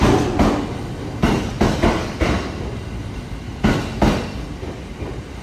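JR 209 series electric train pulling out past the platform over a steady rumble, its wheels clacking over rail joints in pairs. The clacks fade as the last car draws away about four seconds in.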